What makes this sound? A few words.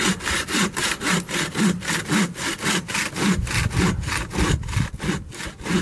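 bow saw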